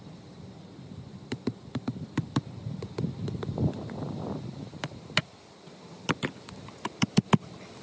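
A dozen or more sharp, irregular taps and knocks as pegs are knocked into the lawn to hold a robotic mower's magnetic guide wire, with a stretch of rustling and scraping in the middle.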